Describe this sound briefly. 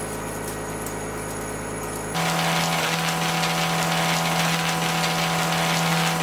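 CNC milling machine cutting steel.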